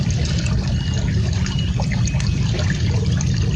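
Water trickling and flowing steadily over a low, even rumble.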